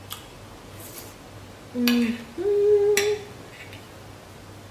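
A woman's closed-mouth 'mm-mm' of enjoyment while eating: two held notes, the second higher and longer, about two seconds in. Light clinks of cutlery on a ceramic plate come before and during it.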